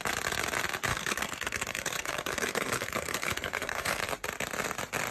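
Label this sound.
firecracker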